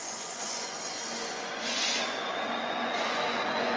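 Class 66 diesel locomotive hauling a freight train toward the listener, its engine running and its wheels on the rails, growing louder as it nears. A faint, high wheel squeal comes in about halfway.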